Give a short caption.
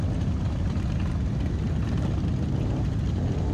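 Many motorcycle engines running at low speed in a slow-moving pack, a steady, dense, low rumble.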